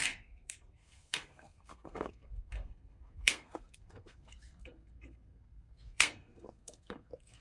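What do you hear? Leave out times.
Irregular sharp clicks and knocks.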